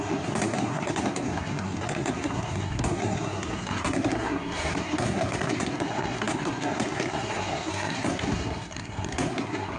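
Aerial fireworks shells bursting in a rapid, continuous barrage of bangs and crackles.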